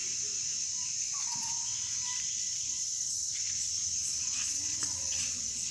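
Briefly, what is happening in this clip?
Crickets trilling steadily, a continuous high-pitched chirr.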